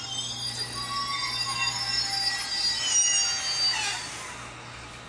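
Electric train's wheels squealing against the rails, several high tones at once over a steady low hum. The squeal dies away about four seconds in.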